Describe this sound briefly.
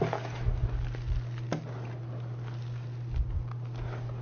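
Reformed gym chalk crumbled and crushed by hand into powder: scattered sharp crunches and gritty crackles, over a steady low hum.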